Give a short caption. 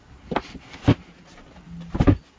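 Hydrofoil parts and tools being handled on a tabletop during disassembly: a few separate sharp clicks and knocks.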